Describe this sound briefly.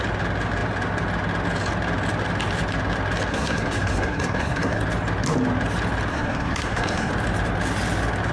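Paper being handled and cut with scissors: scattered light clicks and rustles.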